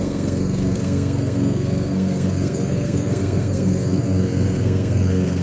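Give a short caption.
Walk-behind gas lawn mower's small engine running steadily while cutting grass.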